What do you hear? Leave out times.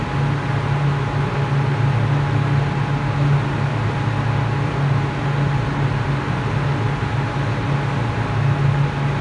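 Steady background hiss with a low hum and a thin steady whine, unchanging, like a fan or electrical noise in a small room.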